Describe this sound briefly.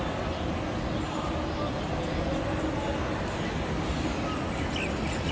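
Steady outdoor urban background noise with a low rumble, typical of nearby street traffic.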